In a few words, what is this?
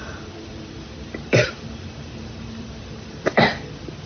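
cough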